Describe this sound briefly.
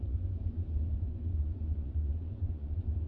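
Steady low wind rumble on the microphone of an action camera on a moving bicycle.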